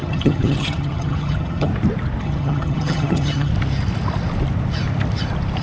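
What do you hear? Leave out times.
Wind on the microphone and water moving around a kayak on open sea, with faint scattered clicks from a rod and spinning reel being worked.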